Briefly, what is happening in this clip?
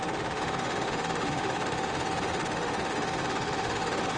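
Steady mechanical whirr with a constant high hum through it, running evenly without change.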